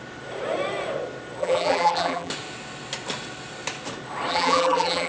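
Fanuc industrial robot arm's servo motors whining as the arm moves, three whines one after another, each rising and then falling in pitch as an axis speeds up and slows down. A few sharp clicks come between the second and third whines.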